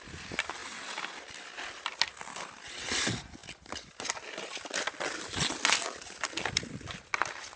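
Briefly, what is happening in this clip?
Ice hockey skate blades scraping and carving over rough outdoor ice in irregular strokes, with sharp clicks of a hockey stick handling a puck.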